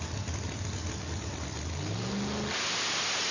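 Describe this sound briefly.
A ProCharger-supercharged 565 ci Noonan Hemi V8 drag engine running on a hub dyno. It idles with a lumpy note.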